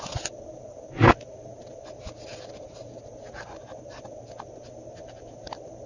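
A plastic eyeshadow palette rustles as it is moved and knocks down once, loudly, about a second in. Then a thin metal spatula scrapes the pressed eyeshadow powder in its pan with faint, scattered little scratches.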